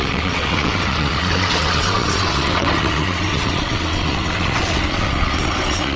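A steady low hum, like a motor running, over a rushing background noise.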